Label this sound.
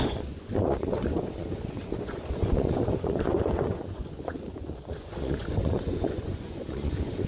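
wind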